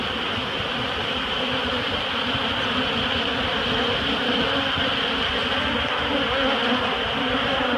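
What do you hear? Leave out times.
A large mass of honeybees buzzing steadily around exposed honeycomb from a colony living in a wooden bird house.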